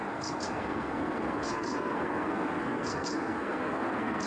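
Steady outdoor background rumble, like distant traffic, with a short high double chirp that repeats about every one and a half seconds.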